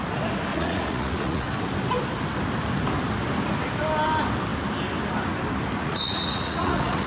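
Steady outdoor rushing noise with faint, distant voices of canoe polo players calling out on the water. A short high whistle sounds about six seconds in.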